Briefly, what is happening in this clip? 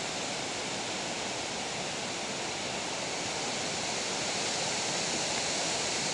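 Steady rushing noise outdoors.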